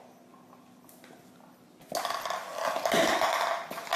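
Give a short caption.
A cup being knocked and scraped across a tile floor by a small dog at play.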